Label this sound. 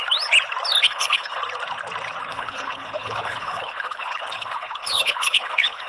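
thrush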